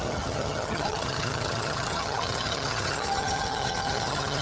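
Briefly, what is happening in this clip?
Powertrac Euro 50 tractor's diesel engine running under load, trying to pull a loaded trolley out of mud.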